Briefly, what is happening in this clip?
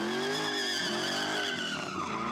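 Dodge HEMI V8 revving up and down over and over while a drifting car's rear tyres squeal.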